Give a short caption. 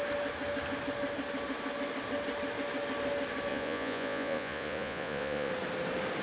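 Diesel locomotive running slowly past.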